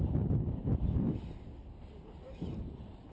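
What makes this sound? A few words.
wind noise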